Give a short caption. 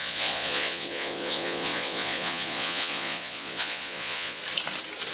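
Beaten egg being poured into hot oil in a wok and deep-frying: a steady sizzle with dense fine crackles as the egg puffs up in the oil.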